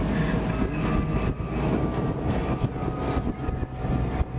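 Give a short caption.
Motorboat underway: a steady low engine drone mixed with wind and rushing water.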